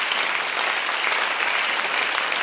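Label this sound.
applause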